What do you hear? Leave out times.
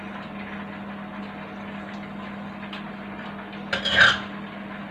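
Kitchen dishes being handled: faint small handling noises over a low steady hum.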